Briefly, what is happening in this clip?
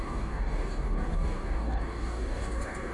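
Steady, low road and engine noise of a car driving, heard from inside the cabin.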